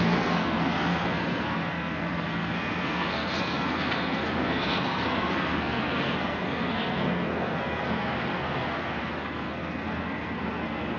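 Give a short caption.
Heavy rotator tow trucks' engines running steadily while winching a semi out of a ravine, with vehicles passing on the highway.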